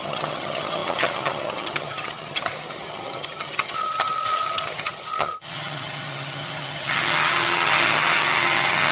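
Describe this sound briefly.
Heavy forestry machinery in a clearing. First a Cat wheeled skidder rumbles along with many sharp cracks and clicks.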